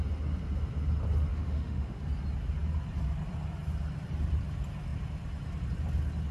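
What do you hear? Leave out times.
Inside the cab of a 4x4 pickup crawling over a rough, rocky dirt track: a steady low rumble from the engine and the tyres on gravel and stones, broken by a few sharp knocks as the truck jolts over rocks.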